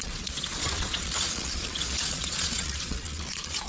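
Scattered small clicks and rattles of fishing gear being handled, with one sharper click about three and a half seconds in, over a steady low rumble.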